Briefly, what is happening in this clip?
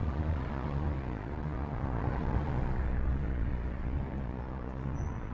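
Road traffic on a city street.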